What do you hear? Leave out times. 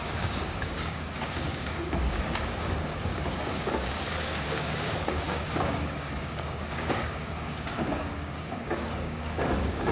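Tracked demolition excavator's diesel engine running steadily while its demolition jaw tears into the building's concrete frame.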